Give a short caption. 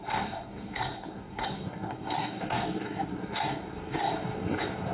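Parts of a Storz Telecam endoscopy camera head and its cable clicking as they are handled and fitted together. Faint ticks come first.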